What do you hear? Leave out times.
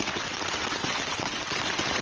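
Rain falling on a tent's fabric, heard from inside the tent.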